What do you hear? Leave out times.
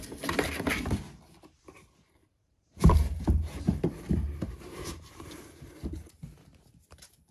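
Kittens scrabbling at and pushing through a hole in a cardboard box: cardboard scraping and rustling in several bursts, broken by short silences.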